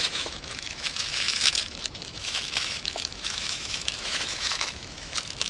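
Snowshoe steps crunching in snow, with irregular scraping and crackling as cut dead wood is dragged over the snow.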